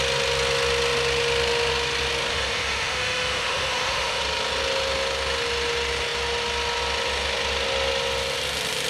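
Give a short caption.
Heavy diesel construction machinery running steadily: a hydraulic excavator's engine with a rapid, even low pulsing.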